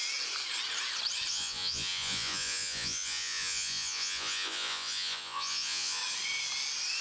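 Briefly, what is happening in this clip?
Electric motor and gear drive of a Team Associated RC10 TC3 1/10-scale touring car whining, its pitch rising and falling again and again as the car speeds up and slows down.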